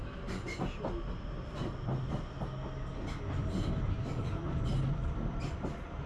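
Southeastern electric passenger train running along the track, heard from inside the carriage: a steady low rumble with irregular clicks and knocks as the wheels pass over the rails.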